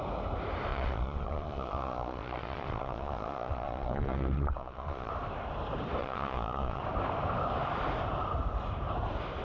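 Water rushing and spraying off a surfboard riding a wave, with wind buffeting a bite-mounted action camera's microphone. The rush swells louder about three and a half seconds in, then briefly drops away.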